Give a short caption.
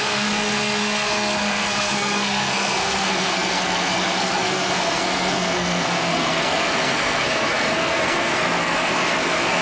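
MXJ216 wood sawdust machine, driven by a large electric motor, crushing wood pieces into sawdust: a loud, steady machine hum over a dense grinding noise.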